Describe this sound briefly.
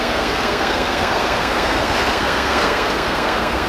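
Steady rush of wind and water wash around a passing River-class offshore patrol vessel.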